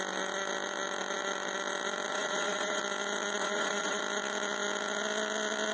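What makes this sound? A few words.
RC truck engine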